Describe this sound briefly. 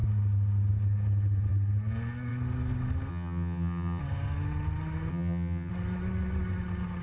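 Go-kart engine heard onboard, its pitch rising as it accelerates and dropping as it slows for corners, several times over.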